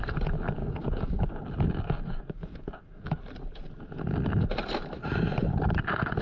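Fishing gear being handled on an inflatable paddleboard: irregular plastic knocks and clacks from a tackle box and crate, with a fabric rustle about four and a half seconds in as a dry bag is set down, over a low rumble.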